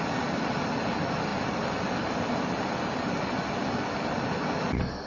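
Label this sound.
gas torch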